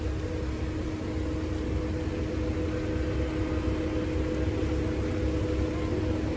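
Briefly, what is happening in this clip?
Car horns honking in a stalled line of cars.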